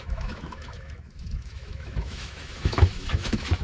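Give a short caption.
Uneven wind rumble on the microphone on a small fishing boat at sea, with scattered knocks and clicks from gear and the hull.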